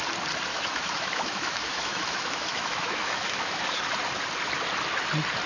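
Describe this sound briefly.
Shallow mountain stream running over rocks.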